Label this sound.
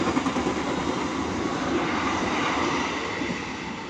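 train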